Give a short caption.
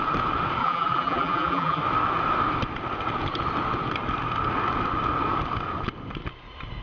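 O scale model train running on three-rail track: steady rolling and motor noise with a high steady whine.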